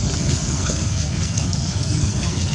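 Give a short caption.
Outdoor ambience: a steady low rumble and a steady high hiss, broken by a few short crackles.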